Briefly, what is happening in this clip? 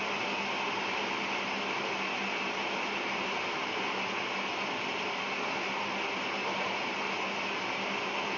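Steady running noise inside an electric passenger train's driver's cab at speed: a continuous rumble and hiss with a steady low hum underneath, unchanging throughout.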